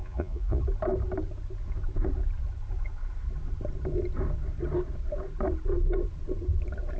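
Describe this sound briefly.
Muffled underwater sound from a submerged camera.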